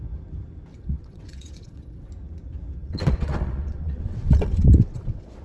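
Footsteps and camera handling noise while walking a carpeted hallway, with a jingling clatter a little after two and a half seconds in and a heavy thump about four and a half seconds in.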